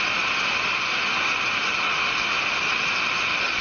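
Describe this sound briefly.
Jet engines of a carrier aircraft running at high power on the flight deck: a loud, steady rushing noise with a strong high-pitched edge that does not change.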